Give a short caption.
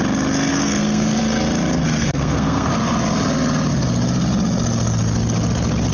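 Loud car engines revving hard and accelerating away, pitch climbing and falling again and again as the cars pull off.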